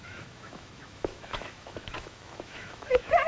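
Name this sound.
scream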